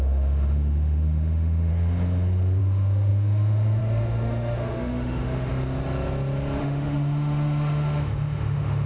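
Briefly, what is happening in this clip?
The four-cylinder engine of a 1992 Honda Accord fitted with individual throttle bodies, heard from inside the car while driving. Its pitch climbs and dips with the throttle.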